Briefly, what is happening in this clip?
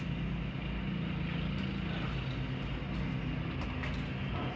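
A neighbour's lawn mower engine running steadily, a continuous low drone heard muffled through a closed window.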